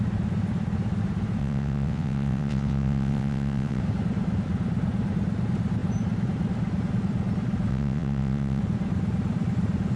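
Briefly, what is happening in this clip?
A queue of motorcycles with their engines running together, making a loud, steady low rumble.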